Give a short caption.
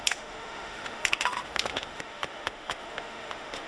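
Close-up handling of metal and wooden camping gear: a run of short clinks, clacks and knocks.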